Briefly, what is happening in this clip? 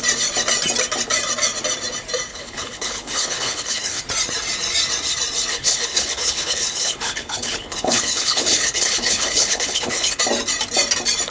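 Wire whisk stirring thick tomato barbecue sauce in an enamelled cast-iron pot, whisking in a spice mix: a continuous rapid scraping and swishing.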